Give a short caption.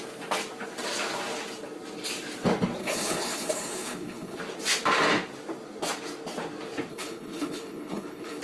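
Kitchen clatter: dishes and cutlery clinking and drawers and cupboard doors opening and shutting, as a string of separate knocks and clinks.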